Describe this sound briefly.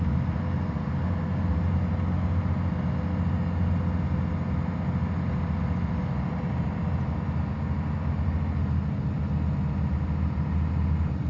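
Scania DC11 310 hp inline-six diesel of a 2003 Scania K114IB bus, heard from inside the passenger cabin as a steady low drone.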